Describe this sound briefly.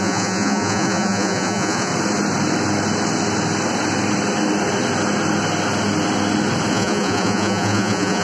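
Military helicopters running on the ground: a steady, loud rush of turbine engines and rotors.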